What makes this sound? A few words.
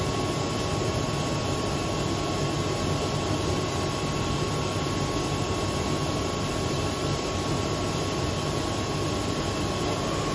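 cylindrical grinder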